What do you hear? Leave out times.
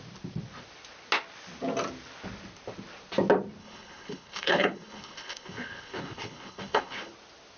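A large knife cutting potatoes on a wooden board.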